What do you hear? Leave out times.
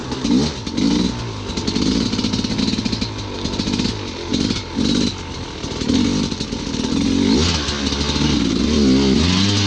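Enduro dirt bike engine revving up and down in short, repeated bursts of throttle while being ridden off-road.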